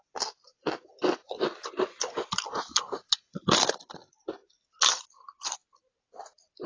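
Fried papad crunching loudly as it is bitten and chewed, close to the microphone, in irregular crackling bursts with the loudest crunches about three and a half and four and a half seconds in.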